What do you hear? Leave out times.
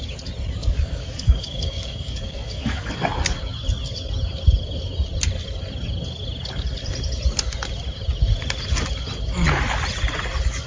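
Outdoor ambience: a steady low rumble with a faint, steady high thin tone, and scattered short clicks and knocks.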